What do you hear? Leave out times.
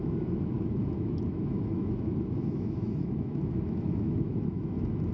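Airliner cabin noise heard at a window seat: the steady roar of the jet engines and the air rushing past the fuselage during the low descent towards landing, with a faint steady whine above it.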